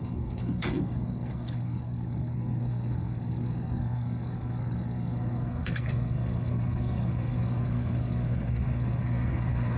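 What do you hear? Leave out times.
Outdoor background: a steady, thin high-pitched drone, typical of insects calling, over a steady low hum, with a few scattered faint clicks and taps.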